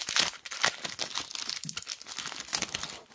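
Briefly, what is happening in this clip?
Foil wrapper of a Panini Adrenalyn XL trading-card pack crinkling and tearing as it is handled and opened by hand.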